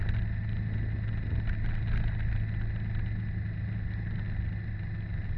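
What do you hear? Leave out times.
Motorcycle engine running steadily at low speed along an unpaved track, with wind noise and scattered short ticks from the gravel surface.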